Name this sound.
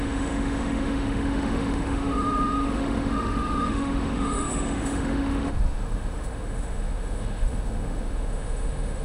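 bus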